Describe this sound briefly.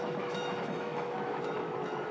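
Street din of a temple chariot procession: a dense crowd wash with repeated sharp strikes and a steady held tone.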